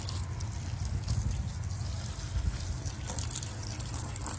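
A stream of water pouring into a plastic tub of foaming degreaser solution, splashing and trickling steadily, with a low rumble underneath.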